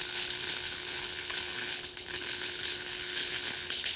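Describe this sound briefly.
Wire-feed welder laying a bead on a steel exhaust pipe joint: a loud, steady crackling sizzle over a low hum, in two runs.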